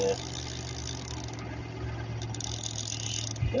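Fishing reel being cranked to bring in the line, a faint mechanical rattle of clicks over a steady low hum.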